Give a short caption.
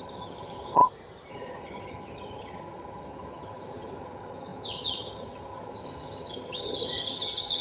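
A small metal tool scraping the heads off wooden safety matches onto a plastic tray.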